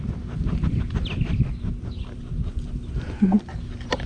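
A dog panting and snuffling right up close to the microphone.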